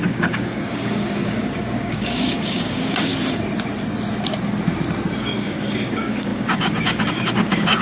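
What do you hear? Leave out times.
A coin scraping the latex coating off paper lottery scratch-off tickets, in runs of quick back-and-forth strokes with short pauses between.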